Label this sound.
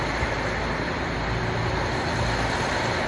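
diesel train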